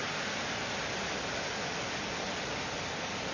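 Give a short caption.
Steady roar of a C-130 tanker's turboprop engines and airstream, heard from inside the aircraft.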